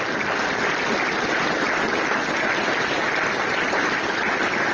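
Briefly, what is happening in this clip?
Audience applauding steadily.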